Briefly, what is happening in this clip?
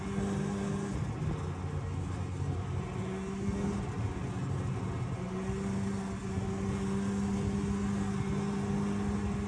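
Snowmobile engine running under way with a steady note that wavers and shifts pitch a few times, under a steady rushing hiss of wind and snow.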